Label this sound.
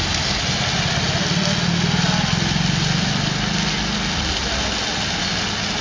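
frying pan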